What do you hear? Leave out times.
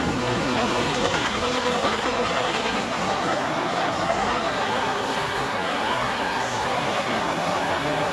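A steady, even din of street traffic noise with no distinct events.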